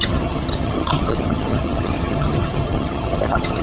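Close-miked eating sounds as rasmalai is spooned up and eaten: a few small wet clicks and smacks of mouth and metal spoon, the sharpest about a second in.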